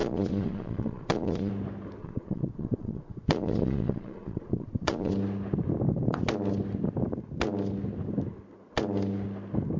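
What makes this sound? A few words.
rifle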